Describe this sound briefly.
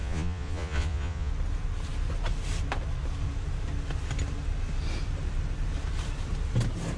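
A vehicle engine idling steadily with a low rumble.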